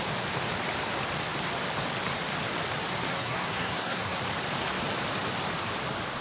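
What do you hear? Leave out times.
Rain-swollen forest creek rushing over small cascades: a steady rush of water.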